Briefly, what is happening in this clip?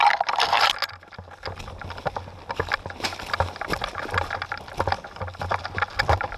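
Rustling, crackling and crunching of a person moving through dry leaf litter and brush, with knocking and rattling handling noise from a GoPro mounted on an airsoft gun's barrel.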